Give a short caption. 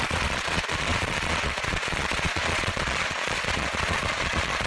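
A long string of red firecrackers going off in a dense, continuous rapid-fire crackle of bangs that starts suddenly and never lets up.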